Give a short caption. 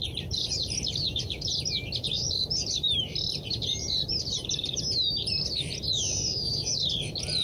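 A flock of small songbirds chirping and twittering without a break, many short calls and trills overlapping.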